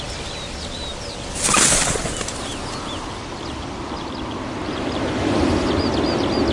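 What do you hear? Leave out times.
Open-field ambience: faint songbird chirps over a steady wind hiss.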